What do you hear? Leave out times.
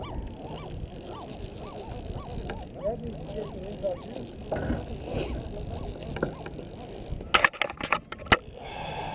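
A flock of seabirds calling, many short honking calls overlapping without a break.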